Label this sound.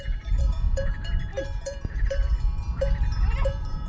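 cowbell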